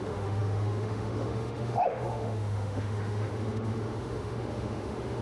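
A dog gives one short bark about two seconds in, over a steady low hum.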